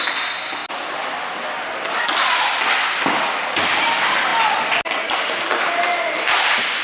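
Referee's whistle blowing one steady high note that stops about half a second in, as play halts at the goal. Then inline hockey play resumes: sharp cracks of sticks and ball against each other and the boards over the steady noise of skates on the rink floor.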